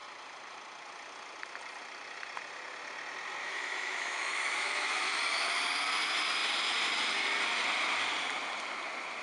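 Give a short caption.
Mercedes-Benz Sprinter ambulance leaving.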